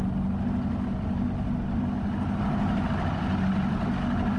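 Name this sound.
boat motor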